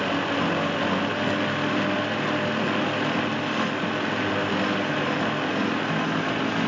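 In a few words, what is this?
blender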